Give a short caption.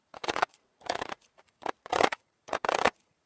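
Hand sanding of a wooden hive-roof board with sandpaper.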